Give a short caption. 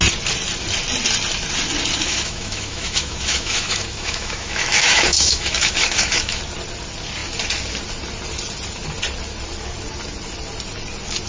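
Masala broth simmering in a kadai, with scattered clinks, knocks and soft splashes as dry Maggi noodle cakes are dropped into it.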